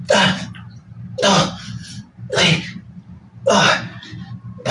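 A man blowing out a hard breath on each push-up rep, five forceful exhalations about a second apart.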